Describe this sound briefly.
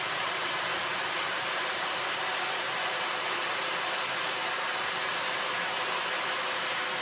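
Boatyard travel lift's engine running steadily with a constant hum while it lowers a sailboat hanging in its slings.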